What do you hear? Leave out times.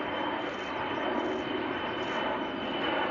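Kawasaki C-1 transport's twin turbofan engines running as it flies past: a steady loud engine noise with a high whine that slowly falls in pitch.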